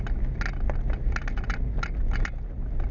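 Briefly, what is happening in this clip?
Car on the move heard inside the cabin: a steady low engine and road rumble, with a dense, irregular clicking rattle over it.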